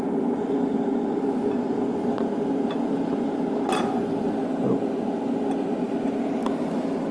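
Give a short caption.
Steady mechanical hum with several sharp metallic clinks.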